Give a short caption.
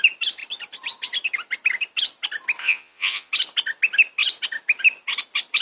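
Bulbuls chirping and singing in a fast, dense run of short chirps, broken by a few brief pauses.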